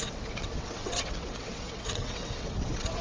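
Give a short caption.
Wind rumbling on the microphone of a camera riding along on a bicycle, with frequent sharp clicks and rattles from the bike over the paved path.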